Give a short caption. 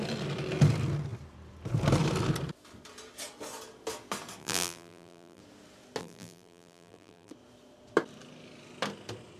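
Stainless steel food containers, lids and utensils clinking and knocking one by one as they are set out on a food-truck counter.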